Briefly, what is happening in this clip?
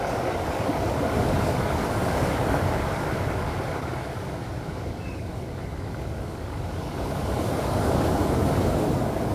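High-tide sea waves breaking and washing up over a pebble beach.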